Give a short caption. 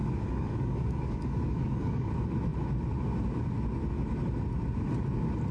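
Steady cabin roar of a Boeing 737-900ER in flight, heard from a window seat beside the wing: engine and airflow noise with a thin, steady whine from its CFM56-7B turbofan engines.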